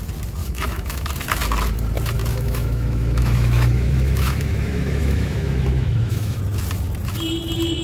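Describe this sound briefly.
Dry sand-cement lumps crumbling and crackling between the hands, gritty powder pouring and pattering into a plastic tub.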